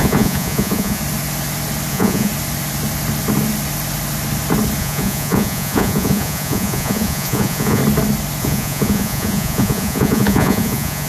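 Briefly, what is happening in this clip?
Sliced garlic frying in oil with a steady sizzle.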